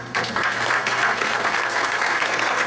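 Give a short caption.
Audience applauding.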